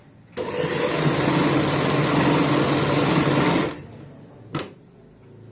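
Sewing machine running steadily for about three seconds as it stitches a seam through fabric and buckram, then stopping, followed by a single short click.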